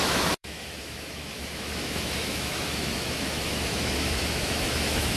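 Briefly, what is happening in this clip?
Wind buffeting the microphone.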